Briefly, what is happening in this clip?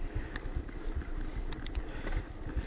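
Wind buffeting the microphone of a camera on a moving mountain bike, a steady rumble with a few small clicks and rattles, and now and then the rider's hard breathing.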